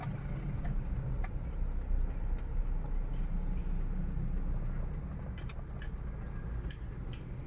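Mitsubishi Canter truck's diesel engine running as the truck drives, heard from inside the cab as a steady low rumble, with a few scattered clicks.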